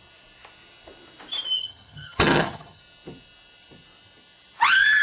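A single sharp bang about two seconds in. Near the end, a loud high-pitched scream sets in and holds on one pitch.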